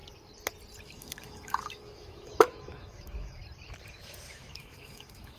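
Water poured from a glass bottle into a mug over dried flowers to rinse them, trickling softly. There are a few sharp knocks, the loudest about two and a half seconds in, which fits the glass bottle being set down on the wooden board.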